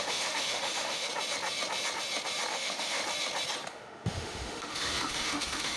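BMW R1200GS flat-twin engine being cranked on its electric starter after it took in water while fording a river: a rattling, hissing whir. It breaks off about three and a half seconds in and resumes with a deeper rumble.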